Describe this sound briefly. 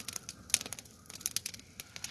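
Fire of dry twigs and brush crackling, with many quick irregular snaps and pops throughout.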